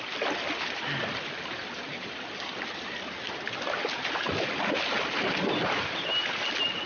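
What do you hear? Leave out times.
River water flowing steadily, with a few splashes and knocks.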